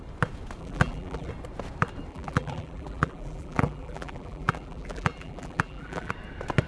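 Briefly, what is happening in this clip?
Basketball being dribbled on a hard outdoor court.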